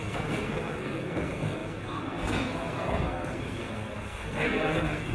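Indistinct chatter of many people in a large hall, with two short knocks about two and two and a half seconds in.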